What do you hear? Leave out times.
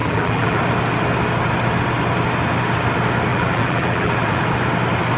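Enco DSR-750S radial arm drill press running steadily, its motor and spindle gearing giving a constant low hum with mechanical whirring, while the spindle turns under automatic power down feed.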